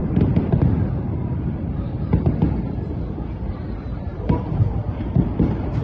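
Sporadic bangs of distant aerial fireworks in small clusters of two or three, with gaps between, as the display thins out.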